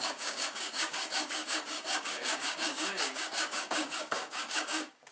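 Back saw cutting through wood in quick, even strokes, about five a second. It stops briefly near the end, then starts again.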